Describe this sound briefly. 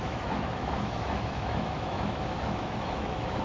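Steady low rumble of idling diesel semi-truck engines, with a faint steady whine above it.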